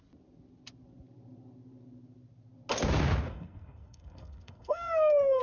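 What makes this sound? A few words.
explosion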